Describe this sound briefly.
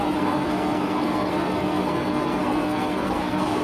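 Enco model 111-3940 engine lathe running under power, its spindle turning: a steady hum with a constant tone from the motor and headstock gears.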